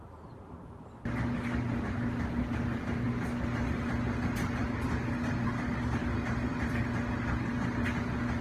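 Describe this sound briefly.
Outdoor background noise with scattered short, high bird chirps.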